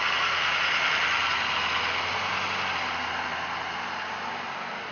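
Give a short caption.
Full-size trucks and a van driving slowly past one after another, engine and tyre noise swelling as each comes close, with two peaks.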